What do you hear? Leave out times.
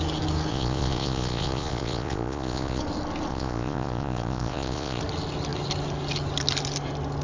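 Ice climbing hardware on a lead climb.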